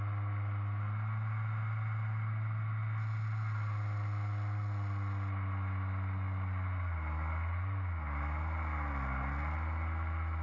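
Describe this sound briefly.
Engine of a low-flying light aircraft running steadily.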